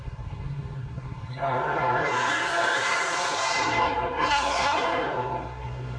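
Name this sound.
train horn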